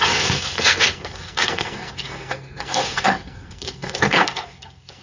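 Cardboard packaging scraping and rustling as a screen door frame is lifted out of it, in a series of short noisy scuffs, with one sharper knock about four seconds in.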